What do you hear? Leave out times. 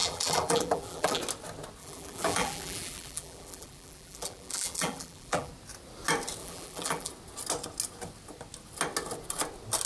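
Irregular clinks, knocks and scraping of thin sheet-metal parts as a cooker's grill-compartment bracket and baffle plate are handled and fitted back into place.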